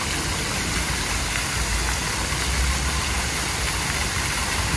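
Steady hiss of a pond fountain's water jet and spray falling onto the water, over a steady low rumble.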